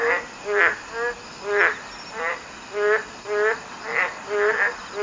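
Boreal digging frogs (Kaloula borealis, maengkkongi) calling: short croaks repeating about twice a second, alternating between a lower and a higher call. A faint steady high insect hum lies underneath.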